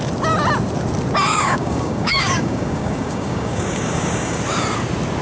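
Gulls calling, about five short harsh cries, the loudest about two seconds in, over the steady hiss of surf.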